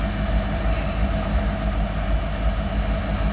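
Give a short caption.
Several diesel-electric freight locomotives hauling a long freight train, approaching with their engines running: a steady low rumble with high whining tones held throughout.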